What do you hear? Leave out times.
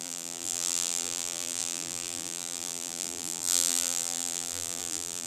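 Hot mustard oil sizzling steadily in a kadai as dollops of pea-and-moong-dal fritter batter are dropped in by hand.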